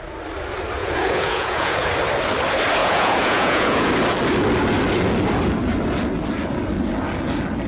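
F-16 fighter jet's engine passing low and fast, its noise building to a loud peak in the middle and then fading, with crackling in the second half as it climbs away in afterburner.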